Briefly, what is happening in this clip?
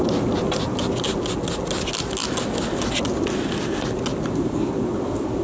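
Stainless steel cleaner being sprayed onto a stainless steel toolbox top and wiped.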